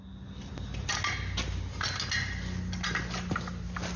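Irregular metal clinks and clicks from a steel three-jaw gear puller as it is handled and its jaws are set against a hub, starting about half a second in, over a low steady hum.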